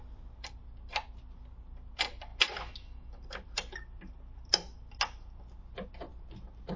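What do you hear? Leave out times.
Irregular small metallic clicks and taps, a couple of them louder, as a long mounting screw and a safe-lock body are jostled against the safe door's lock-mounting plate while the screw is worked into line with the hole through the glass relocker plate.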